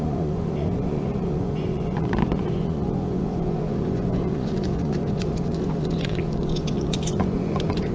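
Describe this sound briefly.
A steady low background hum.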